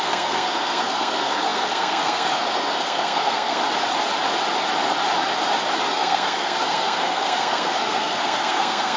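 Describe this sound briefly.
Powerful turbulent whitewater rushing, a steady unbroken noise with no let-up.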